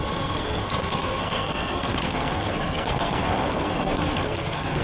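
Model electric multiple unit (Piko Talent 2) running along layout track, its LokSound 5.0 sound decoder playing the train's running sound through its small onboard speaker. A steady whine fades out in the first couple of seconds, and scattered clicks from the running gear come through a steady hiss.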